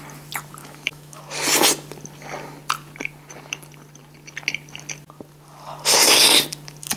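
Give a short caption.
Close-miked eating: a person biting into and chewing seafood boil food, with four loud bites and crunches spread through and quieter chewing between them.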